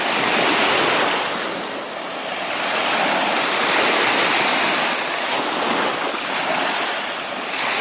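Baltic Sea surf washing onto the beach, the rush of the waves swelling and easing about every three to four seconds, with some wind on the microphone.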